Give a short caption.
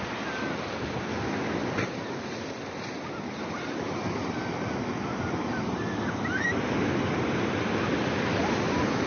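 Ocean surf breaking and washing in over shallow water: a steady rush of waves and foam.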